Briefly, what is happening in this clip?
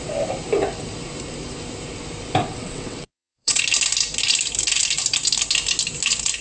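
Mustard seeds popping and spluttering in hot oil in a nonstick wok: a dense, fast crackle.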